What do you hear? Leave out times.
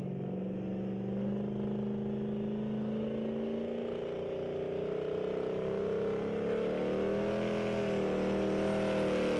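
Turbocharged diesel pickup engine at full throttle under heavy load, pulling a weight-transfer sled; loud.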